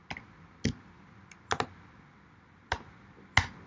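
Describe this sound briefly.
Typing on a computer keyboard.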